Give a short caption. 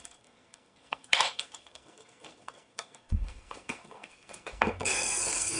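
Metalworking at a bench on aluminium brackets and a steel table edge: repeated clicks, taps and clatter of metal parts and hand tools.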